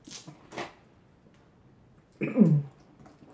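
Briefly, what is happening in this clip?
Snow crab legs being cracked and picked apart by hand: irregular clicking and crackling of shell.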